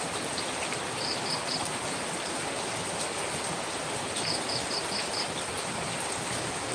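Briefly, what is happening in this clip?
Steady rain falling and dripping.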